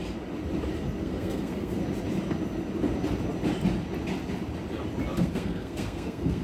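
Ride noise inside an R46 subway car running through a tunnel: a steady rumble of wheels on rail, with irregular clacks as the wheels pass over rail joints, the loudest about three-quarters of the way through.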